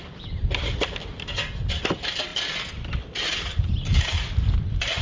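Irregular crunching footsteps on a dirt and gravel yard, with a low uneven rumble on the microphone as the camera is carried through the gate.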